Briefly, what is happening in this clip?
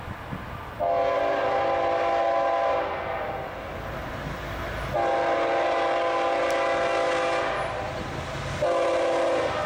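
Air horn of a Norfolk Southern GE ES44AC-series diesel locomotive sounding the grade-crossing signal: long, long, short, long.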